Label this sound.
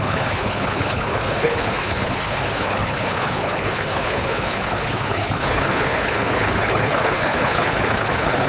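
truck engine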